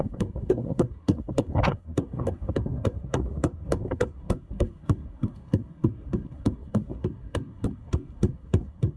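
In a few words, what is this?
rubber mallet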